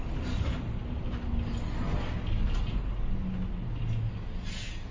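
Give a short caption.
City bus running through town, its engine rumbling low, with short air-brake hisses.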